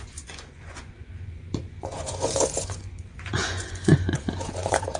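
Turquoise and stone bead necklaces clicking and clinking against each other as they are handled and lifted in a wooden jewelry box drawer, with a stretch of rustling about two to three seconds in.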